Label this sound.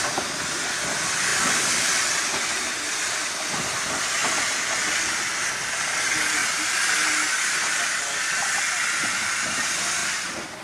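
steam locomotive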